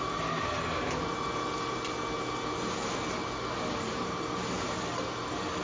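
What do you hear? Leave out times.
Doosan Lynx 220LSYA CNC lathe running with its axes traversing: a steady hum under a steady high whine.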